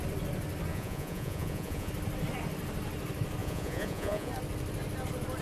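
A steady low mechanical hum, like an idling engine, with a faint steady tone in it and faint scattered voices from a crowd.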